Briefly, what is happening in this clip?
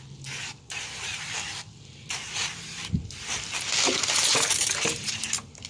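Aerosol spray-paint can hissing in a string of short bursts with brief gaps between them, as a graffiti tag is sprayed stroke by stroke.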